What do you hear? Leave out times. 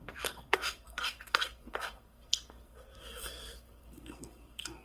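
Close-up chewing of stir-fried pork cartilage.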